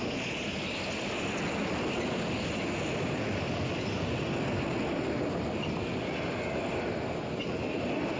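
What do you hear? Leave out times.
Freight train of autorack cars rolling steadily past at close range: a continuous rumble and clatter of steel wheels on rail, with high, wavering squealing tones from the wheels.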